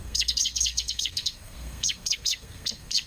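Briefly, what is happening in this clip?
Bar-winged prinia (ciblek) singing loudly.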